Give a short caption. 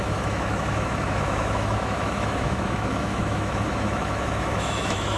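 Swaraj 744 FE tractor's three-cylinder diesel engine running steadily.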